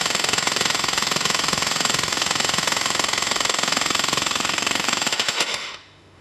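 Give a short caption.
VEVOR electric jackhammer running with a rapid, steady hammering.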